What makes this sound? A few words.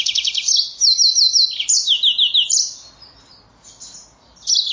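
canary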